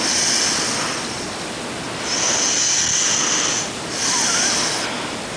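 Soft breathing close to the microphone: three long, airy breaths, the longest about two and a half seconds in.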